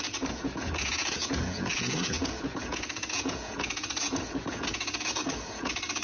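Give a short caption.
Panasonic KX-P2124 24-pin dot-matrix printer printing a test page. The print head rasps across the line in short, evenly repeated passes, with the paper advancing between them.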